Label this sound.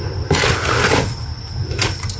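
potting soil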